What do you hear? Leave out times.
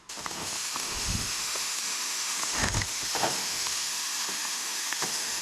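Steak and vegetables frying in a pan on a camp stove.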